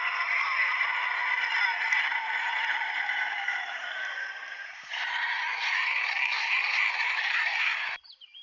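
A loud, dense chorus of calling frogs that cuts off abruptly about eight seconds in, leaving only faint, scattered bird chirps.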